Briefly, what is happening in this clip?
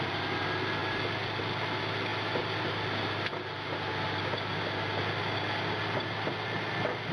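Caterpillar D11N bulldozer with its C27 V12 diesel running steadily under load as it pushes dirt, a faint high whine over the engine note.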